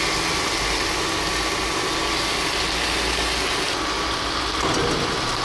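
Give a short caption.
Raw chicken and masala sizzling in a non-stick pan on an induction cooktop as the pieces are mixed in by hand: a steady hiss over the low hum of the cooktop's cooling fan.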